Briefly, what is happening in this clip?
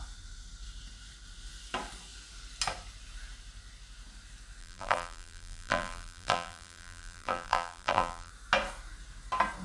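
Spatula scraping and tapping grated fresh turmeric off a steel plate into a pan of melted ghee: irregular short scrapes and clinks against the metal over a faint sizzle.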